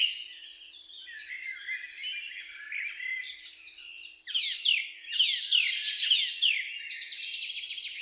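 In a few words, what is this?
bird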